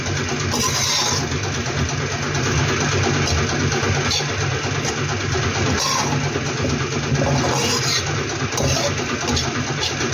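A steady low machine hum, with a few short clicks and rustles over it about 0.5, 4.2, 5.5, 7.5 and 8.5 seconds in.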